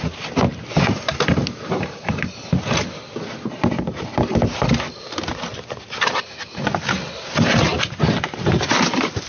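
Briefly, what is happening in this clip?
Irregular clicks, knocks and rustling as hands work at the inside of a hatchback liftgate, handling its plastic trim and a loose plastic sheet.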